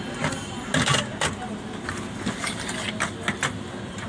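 Sharp clicks and taps of tweezers and a small circuit board being handled on a wooden workbench: a quick cluster of three about half a second in, then a few fainter ticks near the middle and later.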